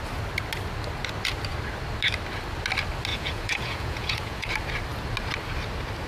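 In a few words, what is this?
clicks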